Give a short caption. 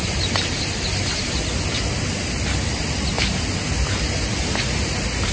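Pop-up lawn spray sprinklers running: a steady hiss over a strong low rumble, with a few faint, brief high-pitched sounds scattered through.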